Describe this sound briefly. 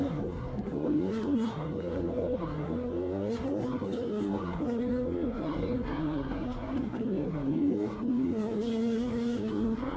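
Enduro motorcycle engine revving up and down over and over.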